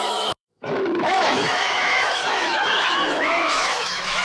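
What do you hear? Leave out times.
Sound-designed monkey-men troop calls: many layered ape voices screaming, hooting and grunting at once, built from chimpanzee and baboon recordings.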